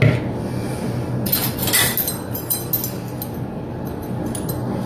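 Kitchen utensils and dishes clinking and knocking: a knock at the start, a quick run of clinks and rattles one and a half seconds in, then a few light taps near the end.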